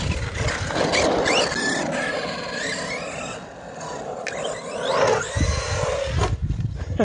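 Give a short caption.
Arrma Big Rock RC monster truck's electric motor whining as it drives, the pitch rising and falling as it speeds up and slows.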